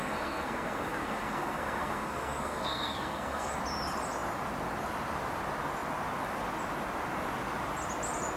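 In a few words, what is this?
diesel train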